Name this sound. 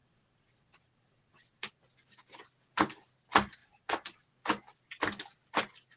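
slime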